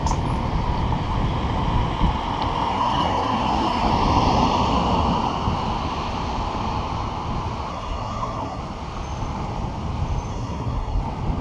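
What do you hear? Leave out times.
Wind rushing over the microphone of a camera riding on a moving bicycle.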